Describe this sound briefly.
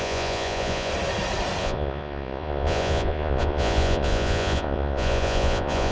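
Canadian Pacific freight train passing.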